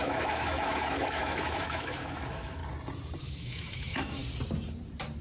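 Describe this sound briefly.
Commercial tankless (flush-valve) toilet flushing.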